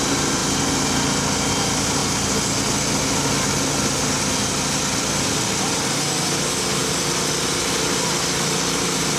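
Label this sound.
bandsaw mill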